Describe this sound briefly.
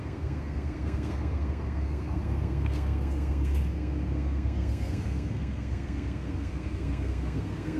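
Steady low outdoor rumble under an even background hiss.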